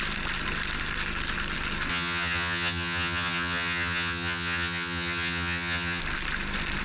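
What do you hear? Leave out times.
Steady underwater crackling, a dense mass of fine clicks like frying fat, with a low steady hum beneath.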